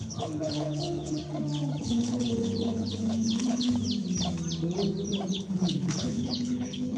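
Chicks peeping: a steady stream of short, high, falling peeps, several a second, over a low steady drone that steps in pitch.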